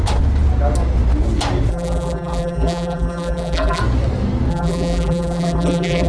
Apulo, Cundinamarca, Colombia - Apulo Marketplace
Sound-walk through Apulo's streets. The recording was taken the morning after the local feasts and a hangover silence or a tense stillness can be perceived on the audio file. The journey begins on a small shop, take us across a couple of commercial streets and finally arrives to the marketplace.
6 January 2013